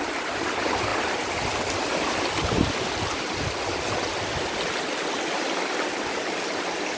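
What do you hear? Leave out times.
Tidal floodwater rushing steadily over a fish-pond embankment, the sea overtopping the pond dike.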